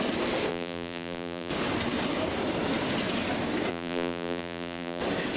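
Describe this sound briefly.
Union Pacific double-stack container train rolling past: a steady rumble of steel wheels on rail with a continuous clatter of wheel clicks.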